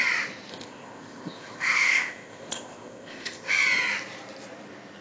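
A crow cawing three times, roughly two seconds apart, each caw harsh and about half a second long.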